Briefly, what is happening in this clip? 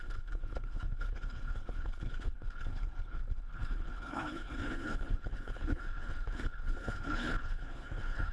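A KTM dirt bike engine running and revving on a wooded race trail, heard from a camera on the bike, with many short knocks and rattles throughout as it rides over rough ground.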